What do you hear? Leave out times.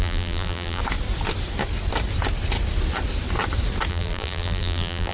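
Paper crackling in short, scattered ticks as a letter is pulled from its envelope and unfolded, over a low steady rumble.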